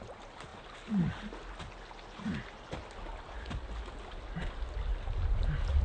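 A man grunting with effort, short low grunts about a second and a half apart, as he hauls a canoe overhead up a slope, with footsteps crunching on dry needles and twigs. A low wind rumble on the microphone builds over the last couple of seconds.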